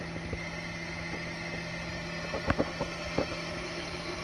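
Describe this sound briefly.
Pro-Cut on-car brake lathe running, spinning a brake rotor damped by clip-on silencing pads while its cutting bits resurface it, with a steady motor hum.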